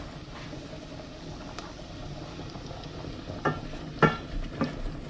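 Onions and chorizo sizzling steadily on lowered heat in a stainless steel pot as double cream is spooned in and stirred, with a spoon knocking and scraping against the pot and cream tub about half a dozen times.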